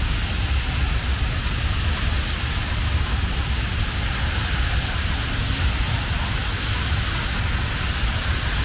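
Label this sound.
traffic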